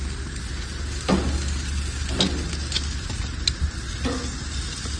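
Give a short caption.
Bacon-wrapped duck breasts sizzling on the hot grates of a propane gas grill, with a few light clicks as metal tongs turn the pieces.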